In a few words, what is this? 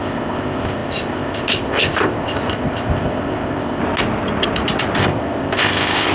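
arc welder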